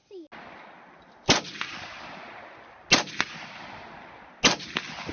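Three rifle shots from an SKS semi-automatic rifle (7.62×39mm), evenly spaced about a second and a half apart, each with a sharp crack followed by echo across the range.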